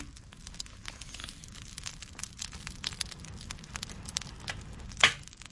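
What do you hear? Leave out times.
Wood campfire crackling, with irregular sharp pops, a few of them much louder than the rest.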